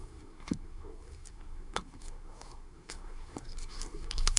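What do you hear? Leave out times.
2020 Topps Gypsy Queen trading-card pack wrappers being torn open and crinkled by hand, in two spells.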